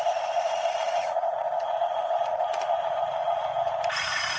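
Radio-controlled hydraulic excavators' pumps running with a steady whine, thin higher tones shifting as the controls are worked. About four seconds in the whine drops back and a harsher, higher hiss takes over.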